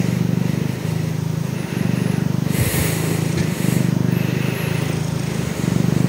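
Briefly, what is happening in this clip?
Black-and-white domestic cat purring steadily in a low, even rhythm while being stroked.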